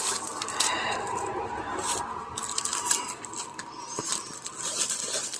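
Plastic wrap being torn open and peeled off a watercolor paper pad, a faint crinkling with many small crackles.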